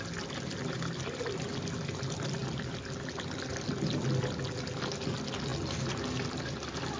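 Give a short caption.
Tomato-based chicken stew simmering in a frying pan on a hot plate: a faint, steady bubbling.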